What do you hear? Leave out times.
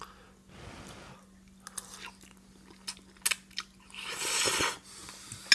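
A toddler chewing a mouthful of pasta: soft wet mouth smacks and a few sharp clicks, over a steady low hum.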